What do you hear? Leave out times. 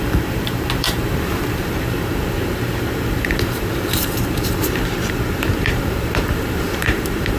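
Sporadic light clicks and taps of diamond painting work, a drill pen and round resin drills being handled.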